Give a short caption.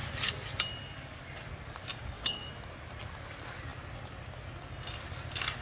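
Hilsa fish being cut into steaks on a boti, a curved blade fixed on a wooden block: sharp, irregular clicks and crunches.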